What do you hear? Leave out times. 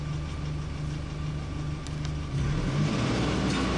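Nissan Navara's 2.5 dCi YD25 four-cylinder turbodiesel idling steadily, warm and ready for a service DPF regeneration.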